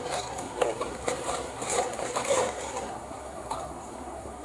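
A few light clicks and taps from small items handled in the hands, over a faint steady low hum; the clicks die away after about three seconds.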